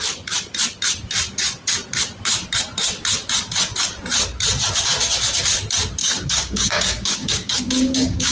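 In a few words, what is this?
brush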